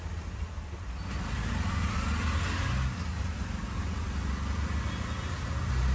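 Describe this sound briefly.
Auto-rickshaw ride in traffic.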